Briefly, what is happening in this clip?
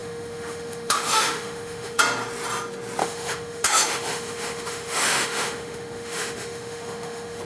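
A metal spatula scraping and knocking on a flat-top griddle, with rustling of a large flour tortilla, as a burrito is folded and rolled. There are about half a dozen separate scrapes over a steady hum.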